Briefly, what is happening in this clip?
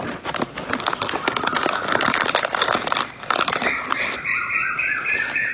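Plastic snack-biscuit packet crinkling as a hand rummages in it and shakes it, with the crunch of small cracker biscuits being bitten and chewed. Birds chirp in the background a few times.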